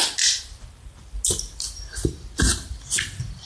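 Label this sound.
knocks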